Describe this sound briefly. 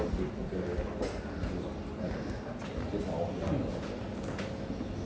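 Voices of people talking in the background, not close to the microphone, with a few short knocks, likely footsteps and handling on a wooden floor.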